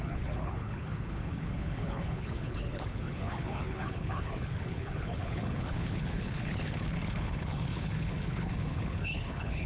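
Busy street-market ambience: scattered chatter of passers-by over a steady low rumble of motor traffic, the traffic growing a little louder in the second half.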